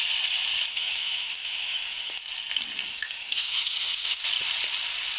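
Ash gourd pith pakora batter deep-frying in hot oil in a kadai: a steady sizzling hiss with scattered small pops and crackles.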